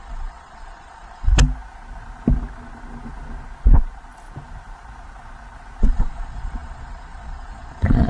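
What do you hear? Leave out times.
Underwater action camera in its waterproof housing, recording a faint steady hum.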